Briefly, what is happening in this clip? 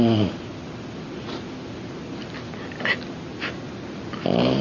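French bulldog puppy snoring in its sleep.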